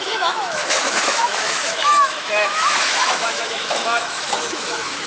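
Children's voices calling and shouting over water splashing in a swimming pool, the splashing busiest in the first half.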